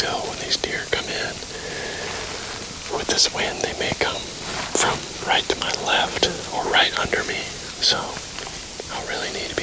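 A man whispering in short phrases, his voice mostly a breathy hiss.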